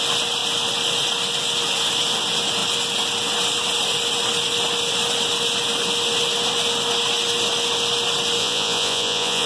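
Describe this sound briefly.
Seed-cleaning machine running, its vibrating screen decks shaking a layer of white beans: a steady, dense hissing rattle with machine hum underneath.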